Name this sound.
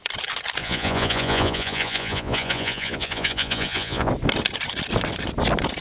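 hand plane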